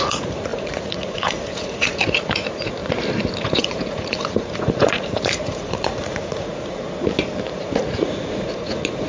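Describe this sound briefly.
Close-miked chewing of a soft donut: irregular wet mouth clicks and smacks, with a few sharper, louder ones.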